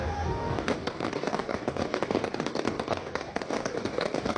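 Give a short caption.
Fireworks display.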